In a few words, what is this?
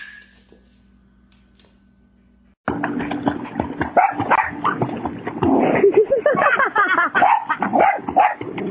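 dog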